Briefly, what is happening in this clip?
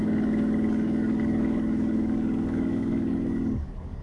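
Car engine running at idle.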